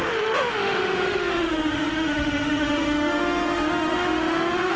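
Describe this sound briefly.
Sunnysky 2300kv brushless motors of an HMB 235 racing quadcopter whining in flight, heard from on board, their pitch rising and falling with the throttle. The pitch dips sharply and climbs back several times as the throttle is chopped and punched.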